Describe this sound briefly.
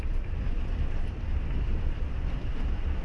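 Truck cab noise while driving on a dirt road: a steady low rumble of engine and road, with wind buffeting the microphone and a couple of light knocks early on.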